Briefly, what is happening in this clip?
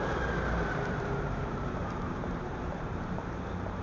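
City street traffic.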